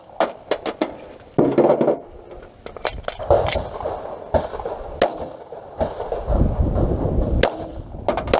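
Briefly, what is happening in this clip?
Semi-automatic pistol firing a course of fire: about thirty sharp shots, mostly in quick pairs, with short pauses between strings.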